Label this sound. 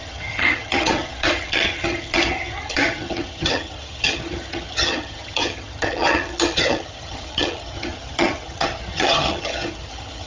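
spoon stirring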